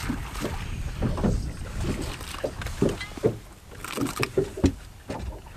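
Irregular knocks and thumps on a bass boat's deck while a hooked bass is fought and landed, over a steady low rumble of wind on the microphone.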